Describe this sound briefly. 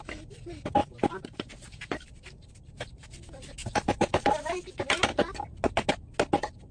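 Mallet striking a wood chisel as it cuts hollows into a driftwood slab.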